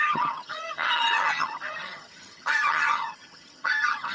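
Domestic white geese honking: a flock calling in about four loud bunches of overlapping honks.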